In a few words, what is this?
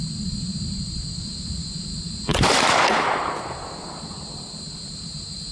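pistol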